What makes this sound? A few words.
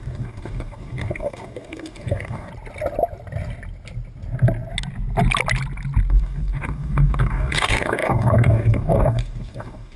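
speargun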